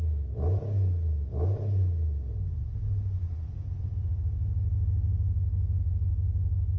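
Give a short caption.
2019 Ram pickup's exhaust through a Magnaflow 19433 bolt-on replacement muffler, idling with a low, steady note.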